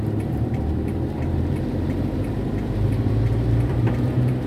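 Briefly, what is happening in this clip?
Car driving on wet streets in rain, heard from inside the cabin: a steady low rumble of engine and tyres.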